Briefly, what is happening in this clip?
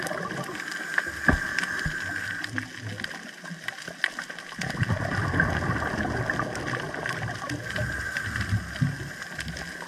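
Scuba diver's exhaled regulator bubbles, heard underwater.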